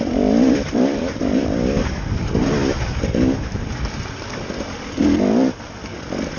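KTM enduro motorcycle engine revved in repeated short throttle bursts, its pitch rising and falling, with a few brief lulls, as the bike picks its way over rocks. Heard from the bike-mounted camera, with a rumbling background.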